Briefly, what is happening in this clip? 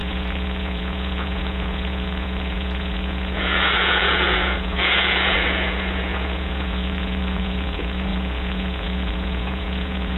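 Steady electrical mains hum with a faint hiss.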